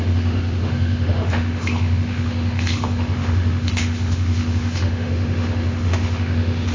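Eating rice and curry by hand: fingers squishing the food, then wet, smacking chewing, heard as scattered short clicks over a steady low hum.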